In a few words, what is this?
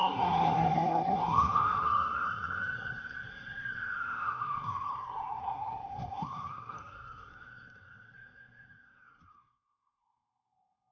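siren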